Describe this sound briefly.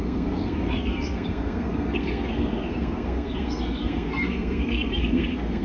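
Small birds chirping, many short calls repeating over a steady low rumble of background noise.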